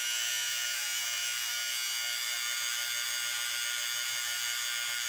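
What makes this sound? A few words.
hair trimmer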